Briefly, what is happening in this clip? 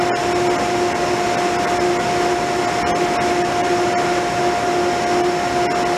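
Steady machinery drone at track level in an underground rail station, with a constant two-note hum.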